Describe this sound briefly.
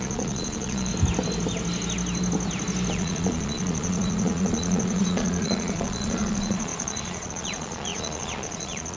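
Steady high-pitched insect trill with short falling bird chirps now and then.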